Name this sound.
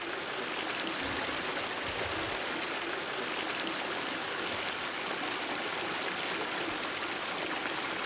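running water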